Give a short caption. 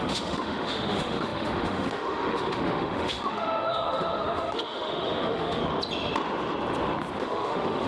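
Tennis rally in an indoor hall.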